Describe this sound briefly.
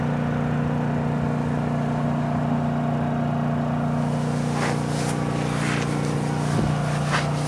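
A steady low mechanical hum at one constant pitch, running without change.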